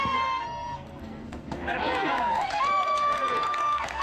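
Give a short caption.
Young voices shouting a rhythmic four-beat chant.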